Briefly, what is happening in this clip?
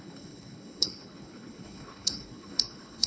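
Touchscreen thermostat panel giving a short, high-pitched click at each finger tap as the set temperature is stepped down and back up: seven faint clicks, irregularly spaced, the last two in quick succession.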